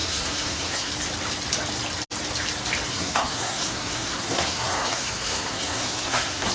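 Heavy rain falling on a wet paved surface: a steady hiss with scattered splashes of drops hitting the standing water. The sound cuts out for an instant about two seconds in.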